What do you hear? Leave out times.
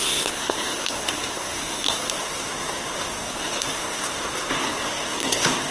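Small sharp metallic clicks and ticks as a snap ring is worked into the housing of a plunger-type feed pump to lock its slider and roller tappet.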